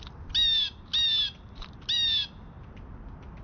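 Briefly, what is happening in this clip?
Blue jay calling over and over: loud, short down-slurred calls given in twos and threes. A steady low rumble runs underneath.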